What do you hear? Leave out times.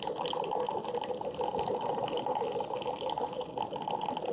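Keurig K-Supreme Plus coffee maker brewing a K-Cup pod: a steady stream of hot coffee splashing and filling into a glass mug.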